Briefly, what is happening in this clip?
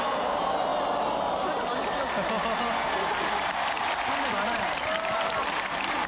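Large stadium concert crowd cheering and calling out, many voices overlapping in a steady din.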